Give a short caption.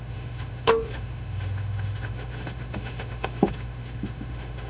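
Small brass clock-movement parts and tools handled on a cloth-covered workbench: scattered irregular clicks and taps.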